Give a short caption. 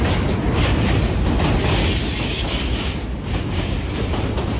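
New York City subway train running past, its wheels clicking over the rail joints.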